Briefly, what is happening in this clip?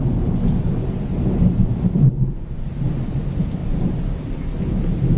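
Thunder rolling in a long low rumble that swells and eases, over the steady hiss of rain.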